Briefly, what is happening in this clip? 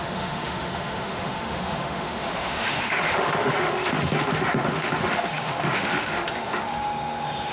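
Metal clattering and scraping over a steady mechanical hum.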